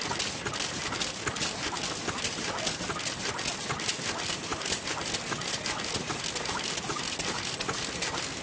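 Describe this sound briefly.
Old Japanese Noda stationary kerosene engine running, its valve gear and ignition making a quick, uneven ticking and clatter, mixed with other old engines running at the same time.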